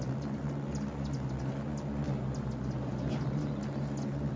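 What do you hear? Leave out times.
A crowd of hummingbirds hovering around feeders, their wings making a steady low hum, with many short, high chip calls scattered throughout.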